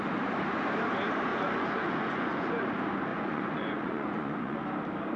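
Loud, steady noise of a motor vehicle running close by, holding an even level throughout.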